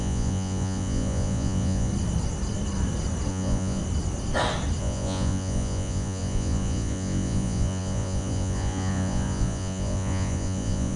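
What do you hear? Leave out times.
Crickets chirping steadily in several high, pulsing tones over a constant low rumble.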